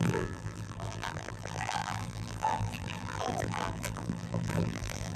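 A few sharp knocks and clinks from handling a steel pot and plate, the loudest about two seconds in, over a low background.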